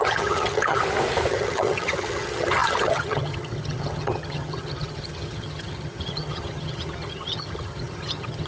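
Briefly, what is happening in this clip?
Kayak paddle strokes dipping and splashing in calm water, at an uneven pace.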